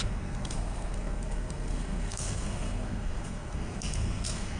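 Plastic drink bottle and plastic cup handled on a wooden tray: a few light, sharp clicks and taps, spread a second or two apart, over a steady low room hum.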